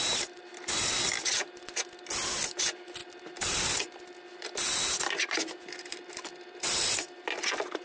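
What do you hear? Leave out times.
Cordless electric screwdriver running in about a dozen short bursts on the screws of a metal LED light fixture's case, after clicks and rattles of hands working in the housing. A steady hum runs underneath.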